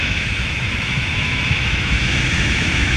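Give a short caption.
Wind rushing over the microphone of a paraglider in flight.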